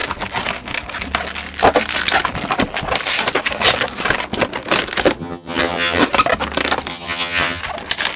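Latex balloons, 160 modelling-balloon bubbles on a 6-inch heart balloon, being squeezed, twisted and rubbed by hand: a dense, irregular run of loud latex rubbing and squeaking.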